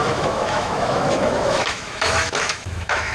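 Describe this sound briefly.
Skateboard wheels rolling on concrete, with sharp clacks of the board popping and slapping the ground several times.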